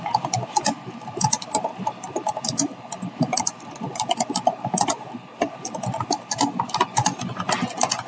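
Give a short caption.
Typing on a computer keyboard: a quick, irregular run of key clicks.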